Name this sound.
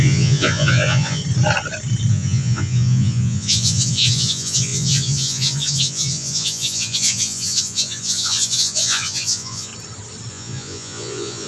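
pouring water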